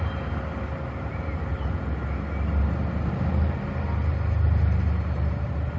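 Low, steady rumble of distant city traffic and trams, swelling about two and a half seconds in and easing off near the end.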